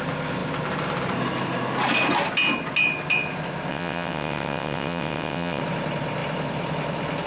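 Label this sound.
skid steer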